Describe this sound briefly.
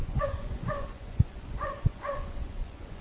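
Hunting hound giving voice on a hare's trail: a faint series of short, pitched barks, about nine of them at uneven intervals.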